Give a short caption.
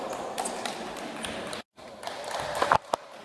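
Basketball game sounds in a gym: scattered taps and knocks of the ball and players' shoes on the court over a low haze of hall noise.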